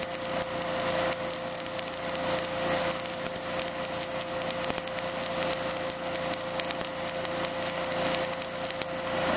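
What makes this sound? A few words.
welder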